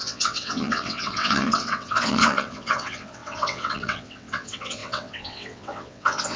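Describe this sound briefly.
Buttermilk trickling and dripping from a tilted steel bowl into a plate, a faint, irregular pour that thins out now and then. It is the liquid left after churning, drained off to separate it from the butter.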